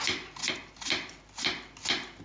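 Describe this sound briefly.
Kitchen knife cutting an apple on a wooden cutting board: a few scattered knocks and one loud chop as the apple is halved.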